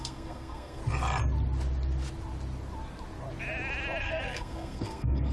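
A lamb bleating once, a quavering cry about a second long, midway through. A sharp click comes right at the start, and a low rumble swells about a second in and again near the end.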